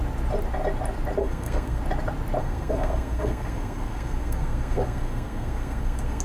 6125 Habitat dr. - Leaky Drain
A leaky sink drain.